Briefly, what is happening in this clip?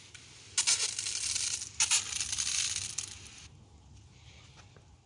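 Pressure sprayer wand spraying a fine mist of liquid onto a wooden fence.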